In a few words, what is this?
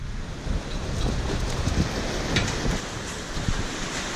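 wind noise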